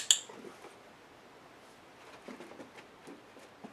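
A dog-training clicker clicks once, a sharp two-part click-clack, marking the dog lying on its side with its head down in the play-dead position. Later come soft scattered taps as the dog moves on the carpet.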